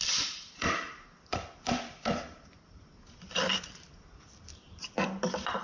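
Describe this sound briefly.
Pieces of wood handled and knocked together, a series of short wooden clacks.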